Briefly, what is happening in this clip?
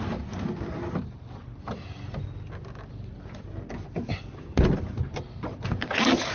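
Knocking and clattering of a rooftop RV air conditioner's cover being handled and lifted off the unit.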